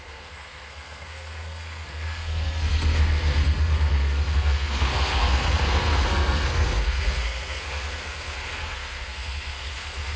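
Twin-motored Lima model Deltic locomotive running on the layout, its motors and wheels making a low rumbling buzz that grows louder about two and a half seconds in, is loudest for four or five seconds as it passes close, then falls away.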